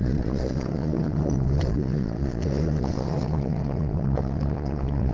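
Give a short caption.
Wind buffeting the camera microphone over water lapping against a kayak's hull, with a few faint taps.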